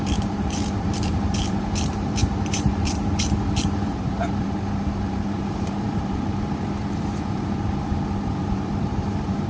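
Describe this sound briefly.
Carrier 38QCA outdoor air-conditioner condensing unit, about 30 years old, running: a steady hum of the compressor and condenser fan.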